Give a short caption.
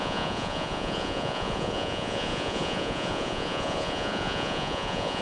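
Busy exhibition-hall hubbub of many people talking at once.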